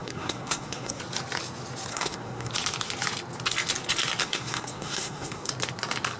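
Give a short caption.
Photocards being slid into a binder's plastic pocket sleeves.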